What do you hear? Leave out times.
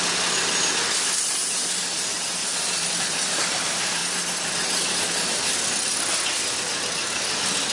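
Metalworking factory machines running steadily, a loud even din with a low hum, among them a thread-rolling machine rolling threads onto steel rod under flowing coolant.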